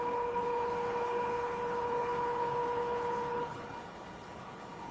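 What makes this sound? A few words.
signal tone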